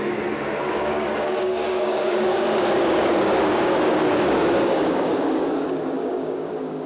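A pack of NASCAR Cup Series race cars with V8 engines passes at speed. The many engines build to a loud peak in the middle and fade as the field goes by.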